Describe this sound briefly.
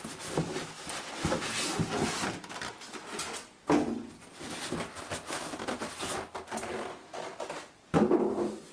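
Polystyrene foam packing blocks and plastic wrapping being handled inside a cardboard TV box: scraping and rustling.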